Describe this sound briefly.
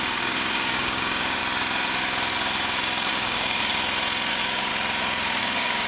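A boat's engine running steadily while under way, a constant drone of several steady tones with no change in speed or pitch.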